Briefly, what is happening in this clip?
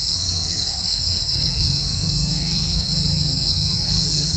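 A steady, high-pitched insect chorus running without a break, over a low rumble.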